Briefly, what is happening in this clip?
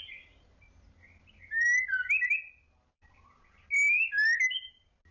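White-rumped shama (murai batu) singing.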